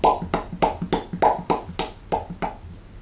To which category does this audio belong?
Sound effects > Human sounds and actions